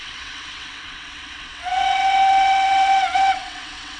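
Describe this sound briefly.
Steam locomotive whistle.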